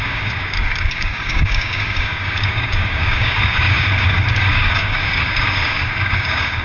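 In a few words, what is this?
wind and tyres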